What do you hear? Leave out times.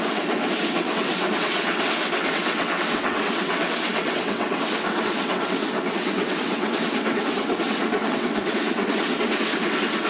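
Italian-built Mallet steam locomotive working its train up a mountain grade, its exhaust beating in a steady, rapid rhythm over the running noise of the train.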